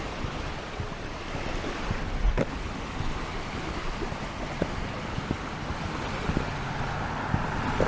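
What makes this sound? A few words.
waves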